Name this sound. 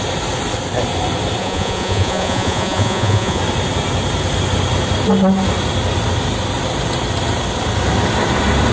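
truck engine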